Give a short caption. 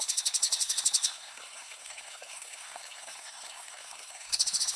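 Recorded songs of a cucak jenggot and a cililin played on a loop.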